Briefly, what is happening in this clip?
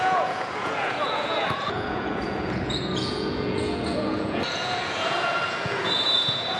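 Live sound of an indoor basketball game. Sneakers squeak on the hardwood court in several short sliding chirps, and a basketball bounces, under a constant murmur of voices in a large, echoing gym.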